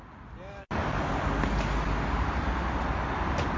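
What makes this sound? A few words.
landing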